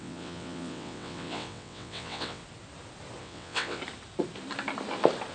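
Male kitten growling low over his toy for about a second and a half, a guarding growl meant to keep others off it. Then scattered soft clicks and taps, the loudest about three and a half and four and a half seconds in.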